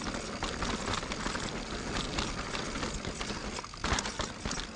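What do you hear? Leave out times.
2021 Giant Reign Advanced Pro 29 mountain bike riding over sandstone and dirt singletrack: a constant low rumble of tyres and wind, with frequent clicks and knocks as the bike rattles over rock.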